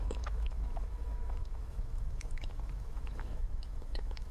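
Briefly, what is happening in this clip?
Close-miked eating of a chocolate-coated cake: biting and chewing with many small wet mouth clicks and crackles, over a steady low rumble.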